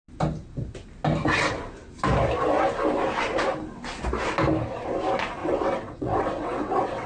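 Wooden spoon stirring thick cheese sauce in a pot, scraping around the bottom in repeated strokes. A few sharper knocks stand out, the loudest about two seconds in.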